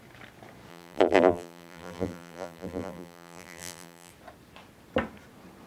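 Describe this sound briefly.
DeWalt cordless drill/driver driving wood screws into pre-drilled hardwood.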